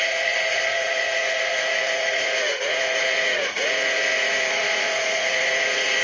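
Steam locomotive whistle blowing a long chord of several tones at once as K-36 No. 488 passes close by. The pitch sags and the sound dips briefly twice, about two and a half and three and a half seconds in.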